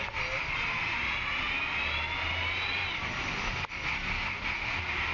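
Chicken bus (converted school bus) engine and road noise, heard from inside the rattling cabin as the bus drives. A thin whine rises in pitch around two to three seconds in while the engine note swells under load.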